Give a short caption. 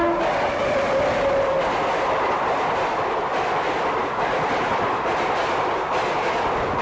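Express passenger train hauled by a WAP7 electric locomotive passing through a station at speed.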